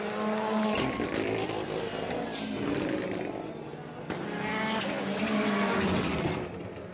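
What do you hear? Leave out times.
Rallycross Supercars accelerating hard down the straight, engines revving up through the gears: the pitch rises, drops at each shift and climbs again several times, with sharp cracks at some of the shifts.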